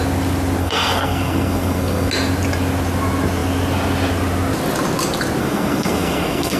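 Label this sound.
utensils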